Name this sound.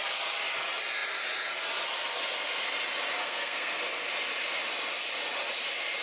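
gas torch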